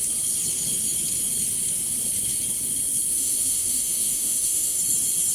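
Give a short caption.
Insects calling in a steady chorus: high, rapidly pulsed trills over a constant hiss.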